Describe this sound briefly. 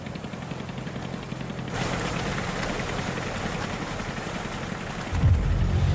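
A small motorboat's engine running.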